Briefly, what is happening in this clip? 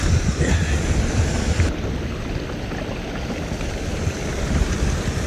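Small mountain creek running over boulders and little cascades, a steady rush of water, with wind buffeting the microphone.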